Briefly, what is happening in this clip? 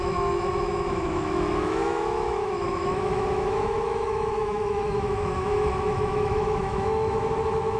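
Electric motors and propellers of an FPV racing quadcopter whining steadily in flight, heard from its onboard camera.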